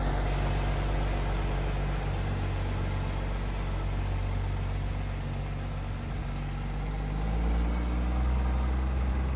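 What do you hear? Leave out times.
Mercedes-Benz MB-trac 1500 tractor's six-cylinder turbo diesel running as the tractor drives, its engine speed dipping and rising a few times.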